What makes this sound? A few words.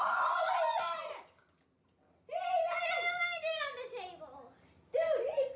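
hockey stick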